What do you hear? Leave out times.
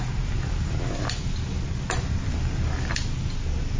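Fluted pastry-cutter wheel rolled in strokes across rolled-out dough on a wooden board.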